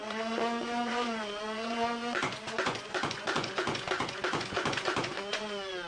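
Nerf Rival Zeus blaster's motorized flywheels spinning up to a steady whine. From about a third of the way in, a rapid string of shots, about four a second and each a sharp crack, as foam balls are fired. The flywheels then wind down with a falling whine near the end.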